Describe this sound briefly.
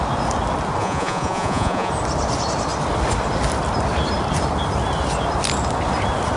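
Small birds chirping in quick runs of short high notes through the first two-thirds, over a steady outdoor hiss.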